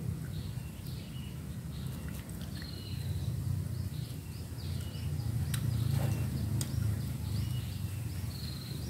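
Birds chirping in many short high notes over a steady low rumble, with a couple of sharp clicks about five and a half and six and a half seconds in.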